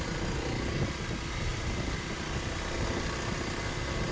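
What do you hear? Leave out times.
Dual-sport motorcycle running at a steady pace on a trail ride. The engine sound is mixed with a dense, even rushing noise that holds at a steady level throughout.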